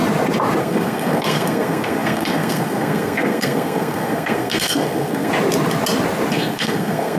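AEG Lavamat L88489FL front-loading washing machine tumbling its drum: scattered light clicks and taps at irregular intervals, with a sharper cluster about four and a half seconds in, over a faint steady background.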